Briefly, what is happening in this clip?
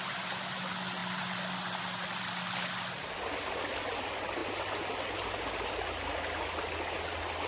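Shallow creek water flowing steadily over rocks and through a gold sluice box.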